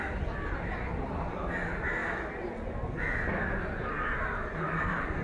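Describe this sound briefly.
Birds calling over and over, short harsh calls in quick irregular succession, over a low steady rumble.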